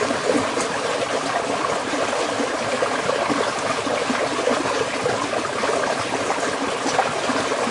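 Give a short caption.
Shallow stream water flowing and trickling over rocks.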